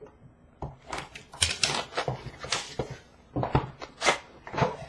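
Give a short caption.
Foil trading-card pack wrappers crinkling and being torn open, with cards handled and riffled: an irregular run of crackles and rustles.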